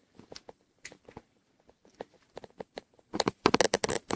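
Handling noise from a phone being turned around in the hand: scattered clicks and rubbing on the microphone, with a dense run of scrapes and rustles about three and a half seconds in.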